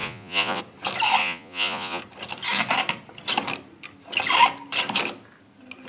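Miniature model hand pump worked by its lever handle: repeated scraping, squeaky strokes of the small mechanism, roughly one or two a second, dying away just before the end.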